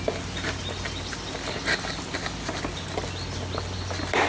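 Handling of a cardboard box: a few faint clicks and rustles, then one sharp knock about four seconds in.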